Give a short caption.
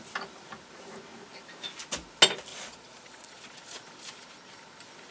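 Dore Westbury milling machine running with a ball-nose cutter milling a radius into the corners of a brass crank disc, a steady cutting noise.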